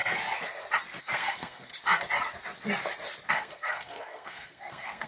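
Two dogs, a Labradoodle and a black-and-white dog, play-fighting, with short yips and barks coming in quick, irregular bursts.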